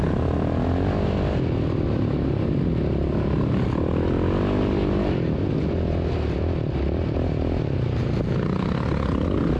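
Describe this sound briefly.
ATV engine running under way, its revs rising and falling.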